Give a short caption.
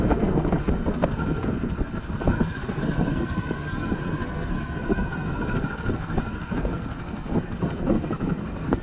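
A motor vehicle driving along a road, heard from on board: a steady engine and road rumble with wind noise.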